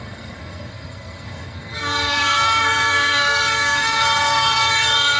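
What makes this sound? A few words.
train horn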